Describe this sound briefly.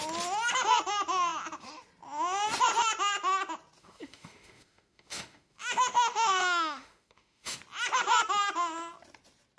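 A baby laughing in about ten short fits, each set off by a sheet of paper being torn in front of her. Each rip is brief, and a burst of high, bouncing giggles follows it.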